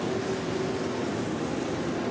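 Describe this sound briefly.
Steady loud rumble of a restaurant kitchen's wok station over a high gas flame.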